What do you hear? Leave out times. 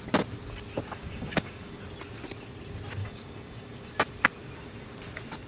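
Scattered knocks and clacks of plywood panels, a circular saw and a metal straightedge being handled and set down on sawhorses.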